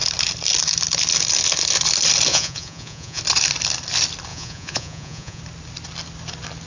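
Card-deck packaging handled by hand: crinkling and tearing for nearly three seconds, a shorter crinkling burst about three seconds in, then a few faint clicks.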